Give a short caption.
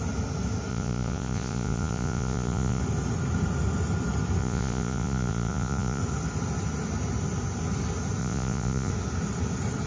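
Webasto Airtop 2000 diesel air heater running steadily as it warms up, heard from inside the closed car cabin: a low, even rumble with a faint steady high whine over it.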